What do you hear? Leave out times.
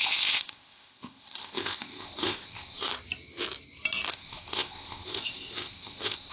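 Close-up eating sounds: bites and chewing of fried tempe mendoan and rice, with a few sharp clicks.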